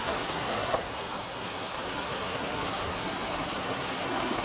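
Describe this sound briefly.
Steady background noise of a large shopping-centre hall: a constant hiss-like wash of sound.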